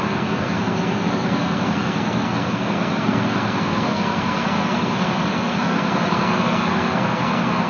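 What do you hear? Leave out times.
A heavy engine running steadily, a low, even drone with no change in speed.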